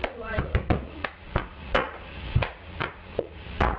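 A plastic cup knocked and slapped on a table by hand, about a dozen sharp knocks at uneven spacing, the loudest about two seconds in and again near the end.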